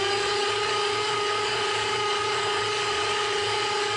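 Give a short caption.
The electric motor of a home-built roller starter spins up with a quickly rising whine, driving the rollers that turn a Velocette 500's rear wheel in neutral.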